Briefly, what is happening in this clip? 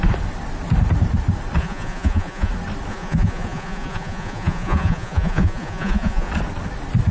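Typing on a computer keyboard: irregular bursts of key taps with short pauses between them, over a low steady hum.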